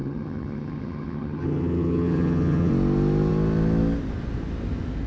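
Sport motorcycle engine running at a steady cruise, then opened up hard about one and a half seconds in: the engine note rises steadily in pitch for a couple of seconds under full throttle, then drops back as the throttle is rolled off.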